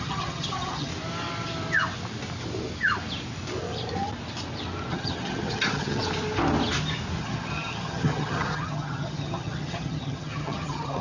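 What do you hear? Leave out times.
A few short, falling bird calls in the background, with several sharp clicks of metal tongs handling pork skin in a stainless steel colander.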